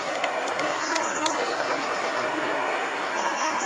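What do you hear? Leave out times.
Steady outdoor city background noise, with small birds chirping in quick runs of high notes several times.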